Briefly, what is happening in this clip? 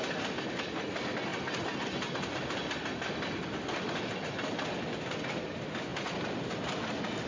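Freight train of tank cars, boxcars and an autorack rolling past on the near track: steady, loud wheel-on-rail noise from the passing cars.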